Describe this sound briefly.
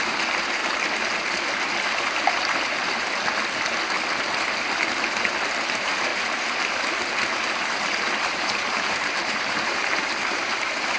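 Small stream pouring over a low drop into a pool, a steady rush and splash of running water.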